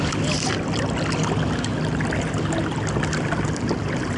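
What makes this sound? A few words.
river water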